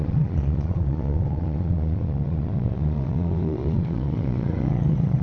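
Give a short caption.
A car driving on a town road: steady engine hum and road noise.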